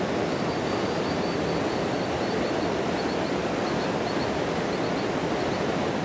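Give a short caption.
Whitewater of a fast mountain river rushing steadily.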